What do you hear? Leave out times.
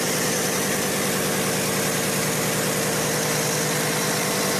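Hwacheon HiREX-4000 machining center face-milling SUS304 stainless steel with an 80 mm five-insert high-feed cutter at 600 rpm: a steady pitched hum of the cut over a constant hiss.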